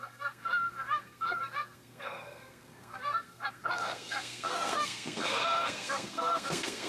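A flock of geese honking, many short calls overlapping throughout. From about halfway through, a sleeping bag rustles as the person inside turns over.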